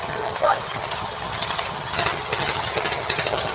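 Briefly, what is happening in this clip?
Airsoft guns firing in bursts of rapid clicks, with indistinct voices shouting.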